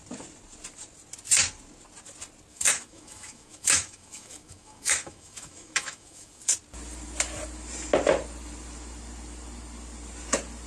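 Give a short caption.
Knife cutting cauliflower into florets on a bamboo cutting board.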